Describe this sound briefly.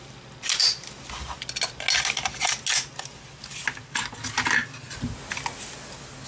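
Sharp metallic clicks and clacks of a Ruger Mark IV .22 pistol being cleared by hand, its magazine pulled out and its parts worked. The clicks come in irregular clusters.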